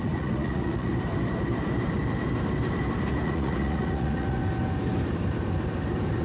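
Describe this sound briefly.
Millat Express passenger train rolling past along the platform, a steady rumble of coaches on the rails.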